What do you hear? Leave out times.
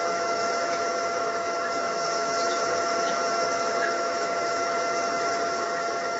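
Steady electrical hum and hiss with a faint constant whine, unchanging throughout.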